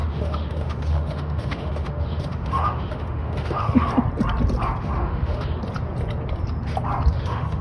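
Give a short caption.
Two Akitas lapping water from a rubber tub.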